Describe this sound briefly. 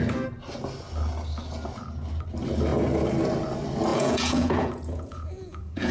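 A small toy car pushed across a hard ledge.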